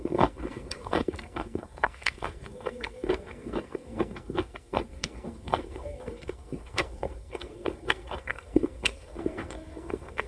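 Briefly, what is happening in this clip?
Close-miked eating sounds: chewing with many wet mouth clicks as a man eats rice and curry by hand, and his fingers mixing rice in the curry on the plate.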